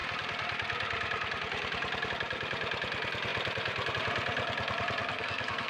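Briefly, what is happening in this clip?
Single-cylinder Dongfeng diesel engine of a Quick Impala two-wheel hand tractor running steadily under load while plowing wet paddy mud, with a rapid, even firing beat.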